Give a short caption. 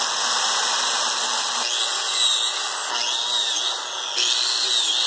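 Table saw running and cutting wood in several separate cuts, ripping boards and cutting a rabbet.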